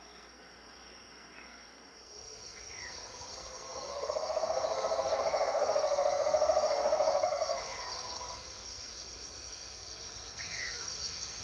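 Night-time insect chorus: a steady high-pitched trill throughout, joined about three and a half seconds in by a louder, lower, rapidly pulsing call that lasts about four seconds, with a few faint short chirps scattered through.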